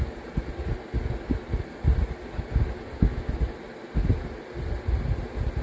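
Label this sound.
carbide burr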